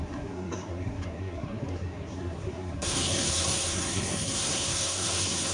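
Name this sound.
tap water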